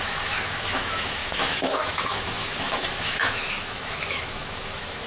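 Perforated steel ladle scraping and clicking against a metal kadai as onions frying in oil are stirred, with a faint sizzle of the oil. The scrapes come in a short cluster from about one to three seconds in.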